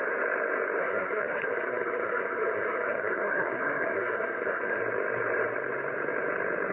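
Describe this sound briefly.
HF shortwave receiver in upper-sideband mode on an idle 8855 kHz aviation channel, giving steady band noise between transmissions.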